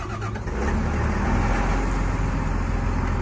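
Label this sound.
wheel loader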